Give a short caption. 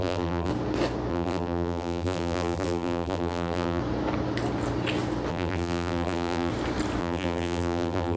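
Close-miked chewing and biting of a meal eaten by hand, with scattered small mouth clicks and squishes over a steady low hum.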